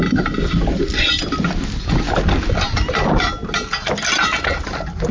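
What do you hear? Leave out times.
Boat anchor being lowered by hand over the bow: the anchor chain clinks and rattles as it is paid out, with scattered knocks.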